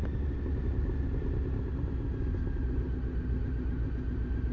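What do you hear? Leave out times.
Kawasaki Z900 inline-four with an Akrapovic exhaust running at low road speed.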